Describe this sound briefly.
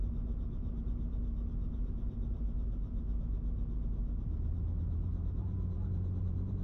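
Robinson R44 helicopter's piston engine and rotor running on the ground, heard from inside the cabin: a loud, steady low drone.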